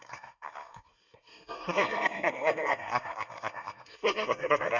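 Laughter in several bouts, with a pause of about a second near the start.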